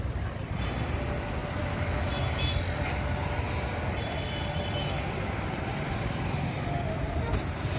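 Road traffic: cars and motorcycles driving past in a steady rumble.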